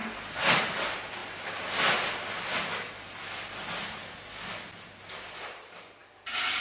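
Soft scraping or rustling noises in several separate strokes, the loudest near the end.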